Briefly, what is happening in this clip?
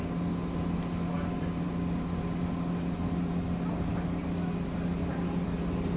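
Drachenfelsbahn electric rack railway car running downhill, heard from inside the passenger compartment: a steady hum at a constant pitch from the drive and rack gearing over a low rumble from the wheels on the track.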